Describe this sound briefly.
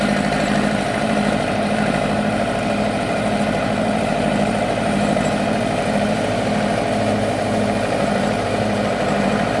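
Belarus tractor's diesel engine running steadily at low speed while pulling a loaded rice trailer through mud, growing slightly louder as it approaches.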